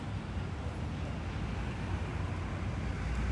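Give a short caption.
City street traffic.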